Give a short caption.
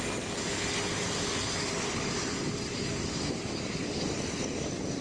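An airplane's engines running loudly and steadily.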